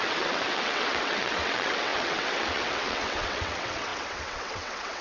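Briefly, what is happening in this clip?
Shallow river running over a stony bed.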